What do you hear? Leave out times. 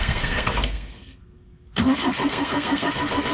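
1973 Pinzgauer's air-cooled four-cylinder petrol engine cranking on the starter without firing.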